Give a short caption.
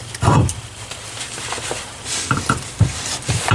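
Lawn tractor transaxle gears and shafts being handled and set into the open cast-metal case.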